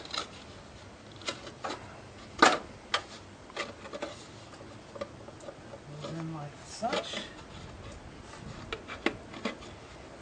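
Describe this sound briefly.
Sheet aluminum flashing being handled and pushed up between wooden deck joists: irregular light clicks and taps.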